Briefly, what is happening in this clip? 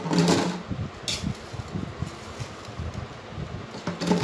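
A metal spoon scooping oily mango pickle out of an aluminium pot and tipping it into a plastic container: irregular scraping, knocking and squelching.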